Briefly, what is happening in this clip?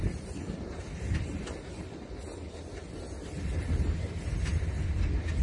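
Mauritanian SNIM iron ore train rolling along, heard from on top of a loaded ore wagon.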